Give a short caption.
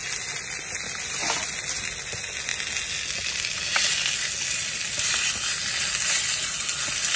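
Food frying in a pan on a camping stove. The first part is fairly quiet with a couple of light knocks.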